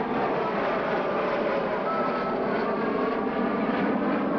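Rockwell B-1B Lancer's four General Electric F101 turbofans: loud, steady jet noise as the bomber flies a banking pass overhead, with faint whining tones drifting through it.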